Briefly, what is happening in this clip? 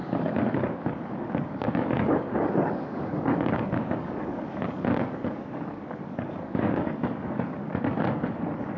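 A dense barrage of fireworks from a skyscraper-mounted show.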